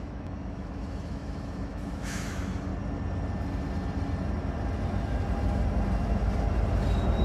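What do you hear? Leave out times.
Freight train passing close by.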